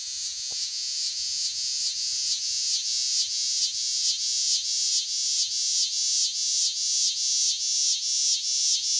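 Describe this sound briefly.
Cicada singing close by.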